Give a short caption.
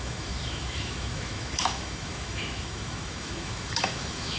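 Plastic clicks from the controls of a pistol-grip RC transmitter being worked by hand.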